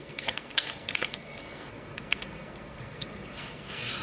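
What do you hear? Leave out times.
A Y-shaped vegetable peeler scraping the skin off taro corms in short quick strokes, with clicks and knocks against a stainless steel bowl.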